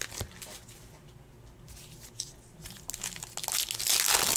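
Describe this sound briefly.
Foil wrappers of Panini Hoops basketball card packs being torn open and crinkled by hand, in repeated irregular bursts of crackling.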